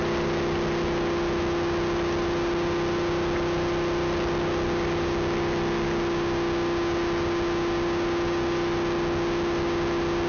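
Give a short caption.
Stock car's V8 engine running flat out at a steady high pitch, heard loud from inside the cabin along with wind and road noise.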